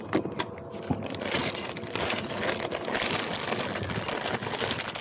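Clear plastic bag crinkling and rustling in the hands as it is opened, with irregular small clicks.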